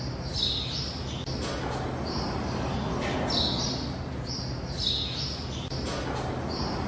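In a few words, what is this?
bird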